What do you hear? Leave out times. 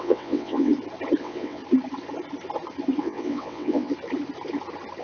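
Small creek trickling and gurgling over rocks, a steady, busy babble of water.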